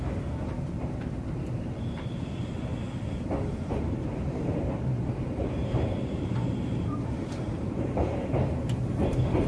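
Sleeper express coach rolling slowly through a station, heard from inside: a steady rumble of the running gear with scattered wheel clacks over rail joints. Three brief, steady high-pitched tones come and go, at about 2, 6 and 9 seconds in.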